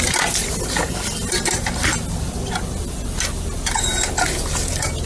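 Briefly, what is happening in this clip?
Dog drinking from a paw-operated water fountain: irregular wet lapping clicks and splashes as it works the spout, some in quick clusters.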